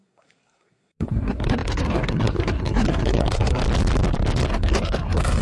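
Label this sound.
wind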